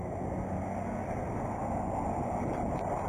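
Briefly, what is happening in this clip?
BMX bike rolling fast over asphalt: tyre rush and wind buffeting the camera mic, growing louder.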